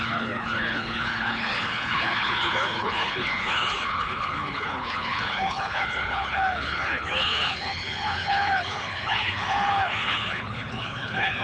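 Indistinct overlapping shouts and chatter of rugby players and spectators, many voices at once with no clear words, over a steady low hum.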